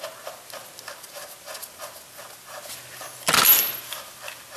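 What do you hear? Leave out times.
Metal parts and tools clinking, scraping and rattling as the front axle and its bolt are fitted into a motorcycle's front fork.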